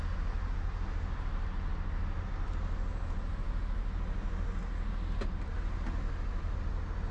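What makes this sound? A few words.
truck engine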